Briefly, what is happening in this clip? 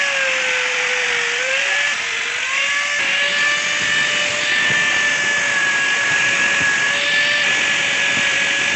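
Handheld angle grinder with an orange abrasive disc whining at speed as it scrubs old windshield adhesive off a car's bare window frame.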